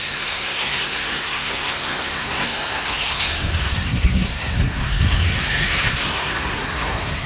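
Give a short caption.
A pack of 1/10-scale electric 2wd short-course RC trucks racing: a high-pitched whine from the motors and drivetrains that keeps rising and falling as they accelerate and brake, with scattered sharp knocks from the trucks landing and hitting things.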